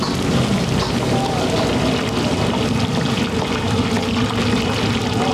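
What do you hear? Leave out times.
Stinky tofu deep-frying in a pot of hot oil, sizzling steadily.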